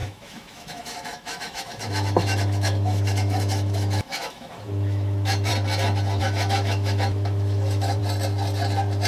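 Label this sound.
power tool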